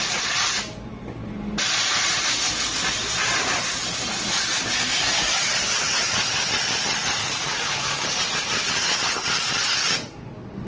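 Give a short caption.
Compressed-air blow gun hissing as it blows water out of a freshly washed K&N cotton air filter.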